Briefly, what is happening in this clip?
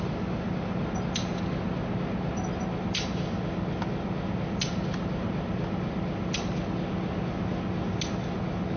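EMD GP38 diesel locomotive idling.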